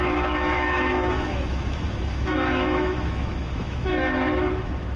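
Boat's horn sounding a chord of several notes at once: one long blast that stops about one and a half seconds in, then two short blasts about a second and a half apart, a salute during the parade of sail.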